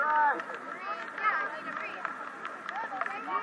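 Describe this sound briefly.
Indistinct distant shouting and calling from rugby players and sideline spectators, with a few sharp clicks.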